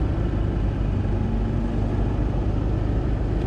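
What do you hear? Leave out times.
Small 125 cc-class motorcycle riding at low speed: a steady engine hum and rumble with road noise.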